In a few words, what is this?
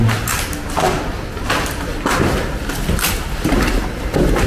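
footsteps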